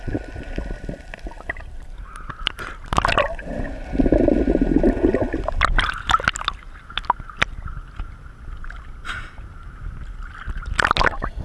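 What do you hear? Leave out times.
Water heard through an action camera's underwater housing: a muffled gurgling and sloshing with scattered small knocks.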